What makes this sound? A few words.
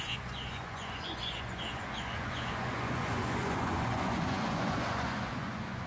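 bird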